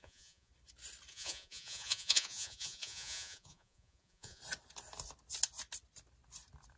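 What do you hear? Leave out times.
Sheet of origami paper being folded by hand: irregular crinkling and rustling, with short sharp scrapes and clicks as the creases are pressed flat on a cutting mat.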